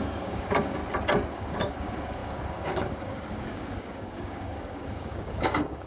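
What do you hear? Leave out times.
Cat 312B hydraulic excavator's diesel engine running steadily under load as it digs soil and loads a dump truck, with about half a dozen sharp clanks from the bucket and boom.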